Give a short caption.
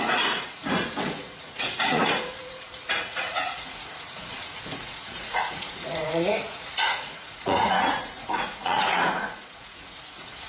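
Sauces sizzling in frying pans on a gas stove, with repeated clatter of spoons, utensils and pans being handled in clusters of sharp knocks.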